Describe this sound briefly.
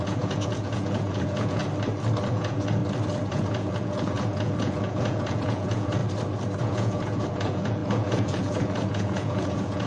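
Spiral dough mixer running steadily as its hook kneads bread dough.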